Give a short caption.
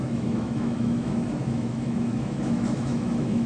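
Glass elevator cab riding down with a steady hum and rumble from its drive and cab, holding one constant low tone without a break.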